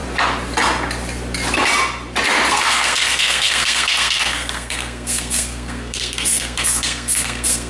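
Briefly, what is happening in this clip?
Aerosol spray paint cans being handled off-canvas: rapid rattling and clicking of the mixing balls as cans are shaken, and metal cans clattering against each other.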